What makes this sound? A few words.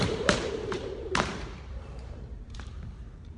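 jump rope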